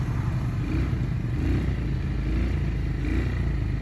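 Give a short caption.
ATV engine running steadily while being ridden.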